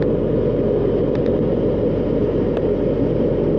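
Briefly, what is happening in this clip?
A steady engine drone with a few faint clicks.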